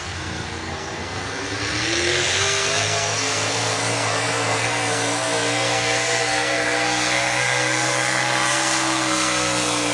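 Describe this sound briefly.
Pulling pickup truck's engine at full throttle dragging a weight-transfer sled.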